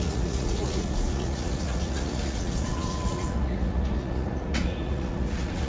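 Water from a sink tap running into a coffee pot, the hiss dropping away about three seconds in as the flow is shut off, followed by a sharp knock.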